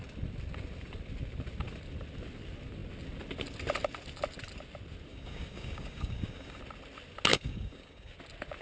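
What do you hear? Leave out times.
Mountain bike riding fast down leaf-covered dirt singletrack, heard from a bike-mounted camera.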